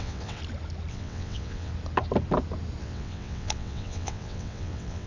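Water splashing and short knocks as a northern pike is brought to the side of a fishing boat and lifted out, the loudest cluster about two seconds in, over a steady low rumble.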